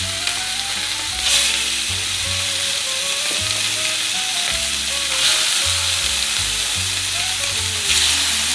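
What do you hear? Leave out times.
Raw chicken thighs sizzling steadily in a very hot paella pan, searing to brown, as more pieces are laid in with a few short knocks.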